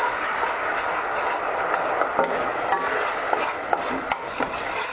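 A metal spoon stirring and scraping in a stainless steel pot of kuymak (melted clotted cream cooked with flour) as water is added, the hot fat sizzling steadily. Sharp clicks of the spoon against the pot come more often in the second half.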